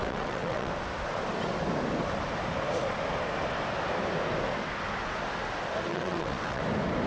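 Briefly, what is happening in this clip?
Small surf breaking and washing up a sandy beach.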